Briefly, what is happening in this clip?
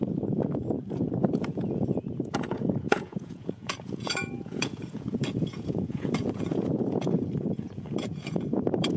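A hand-held metal digging bar striking and prying into stony ground.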